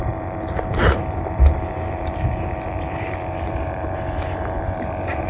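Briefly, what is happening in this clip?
Outdoor bank-side ambience dominated by low rumbling and thumps of wind and handling on a phone microphone, with a faint steady hum throughout.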